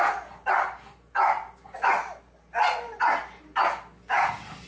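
Small long-haired dog barking repeatedly, a quick series of sharp barks about twice a second.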